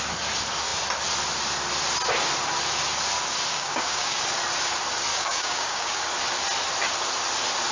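Steady background hiss with a few faint, sharp clicks and taps scattered through it, about one every second or two.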